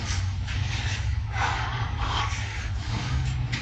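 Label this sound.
breathing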